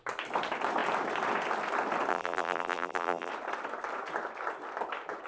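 Audience applauding: a few scattered claps, then full applause from under half a second in.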